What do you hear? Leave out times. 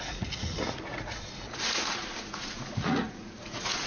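Water being scooped and poured with a plastic dipper, splashing, with knocks and scrapes of a wok, pots and utensils.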